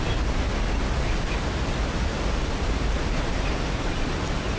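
Wind buffeting the microphone: a steady low rumble with a faint hiss over it.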